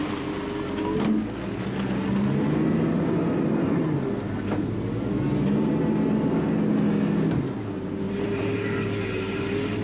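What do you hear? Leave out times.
Wheel loader's diesel engine running and working, its revs rising and falling as it moves.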